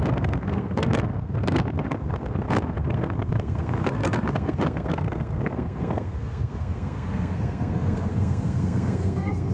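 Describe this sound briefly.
Steady road noise inside a moving car.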